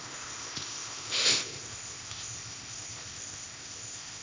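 Steady, high pulsing chirring of insects in the background, with one short noisy swish about one and a half seconds in.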